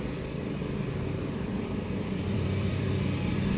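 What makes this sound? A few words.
lawn mower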